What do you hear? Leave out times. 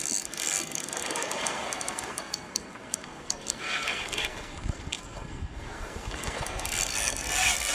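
Spinning reel being cranked in three short spells under the load of a heavy hooked salmon.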